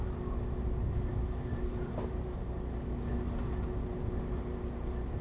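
Boat's engine running steadily: a constant low hum over a rumble. One sharp click comes near the end.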